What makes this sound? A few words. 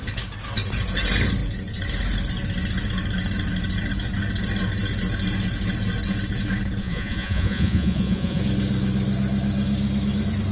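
car engine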